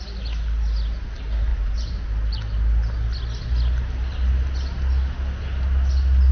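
A cat chewing and smacking wet food close up, with short wet mouth sounds about two to three times a second. A low rumble runs underneath and grows louder about five and a half seconds in.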